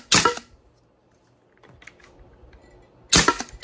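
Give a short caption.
3D-printed semi-automatic HPA (high-pressure air) foam-dart blaster firing.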